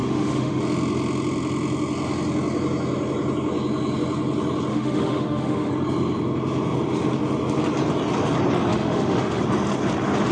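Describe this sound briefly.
A high-power blower drives wind of about 60 mph against a trekking pole tent, heard from inside: a loud, steady rush of air over a low mechanical hum.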